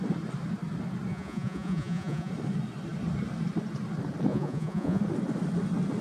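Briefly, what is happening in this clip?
Heavy diesel trucks running along the highway: a steady, rough low engine rumble of traffic.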